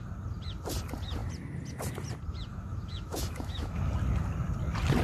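A bird calling with short repeated downward chirps, a few sharp clicks among them. About four and a half seconds in, water splashing rises as a hooked snakehead thrashes at the surface.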